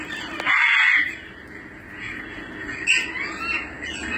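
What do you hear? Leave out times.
African grey parrots calling.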